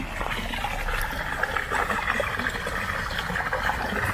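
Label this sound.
water pouring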